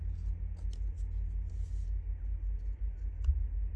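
Steady low hum with faint light taps and rustles of paper pieces being handled on a craft table. One sharper tap comes about three and a half seconds in.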